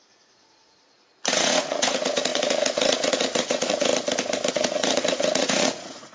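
Weed eater two-stroke engine converted to run on compressed air pulsed in by an electric solenoid valve, running unloaded. It comes up to high speed suddenly about a second in as a loud, rapid run of strokes, runs for about four seconds, then is shut off and winds down quickly.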